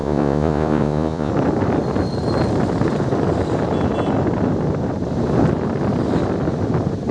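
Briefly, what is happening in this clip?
Steady low rumble of motorcycle traffic and road noise, mixed with wind buffeting the microphone while moving along a busy street.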